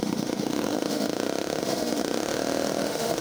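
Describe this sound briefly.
Clinton D55 vintage 73cc two-stroke chainsaw running just after a choked start, idling and revved up several times, its pitch rising and falling with each blip of the throttle. The owner says its fuelling still needs sorting out, with the Carter carburettor due for a service.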